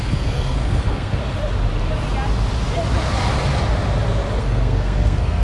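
City traffic noise with a steady low rumble; a passing vehicle swells up around the middle and fades away.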